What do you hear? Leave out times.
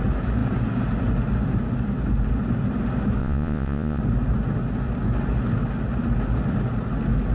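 Heavy rain beating on a car's roof and windshield, heard from inside the cabin: a steady, dense rush with a deep rumble underneath.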